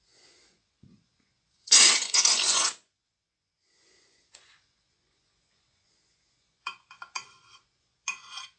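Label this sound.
balloon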